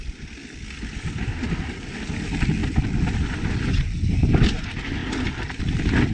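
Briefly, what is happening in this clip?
Yeti SB150 mountain bike descending a rocky dirt trail: tyres crunching over rock and loose dirt, with a steady stream of clicks and knocks from the bike rattling over the bumps and a low rumble.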